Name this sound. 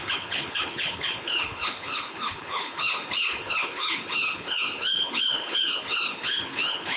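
parakeet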